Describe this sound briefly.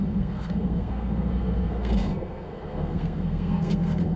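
A boat's outboard motor runs steadily, with rushing wind and water noise.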